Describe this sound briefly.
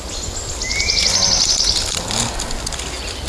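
Forest ambience.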